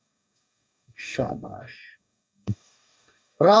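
A pause in a recited drill: a softer voice speaks briefly about a second in, a single short click sounds a little before three seconds, and loud recitation resumes near the end.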